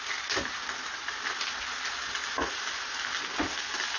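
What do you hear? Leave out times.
Raw duck pieces being laid by hand into a frying pan: a few soft knocks and taps.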